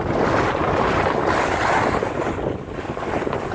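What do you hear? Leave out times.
Skiing down a packed, groomed run: edges hissing and scraping over the snow through each turn.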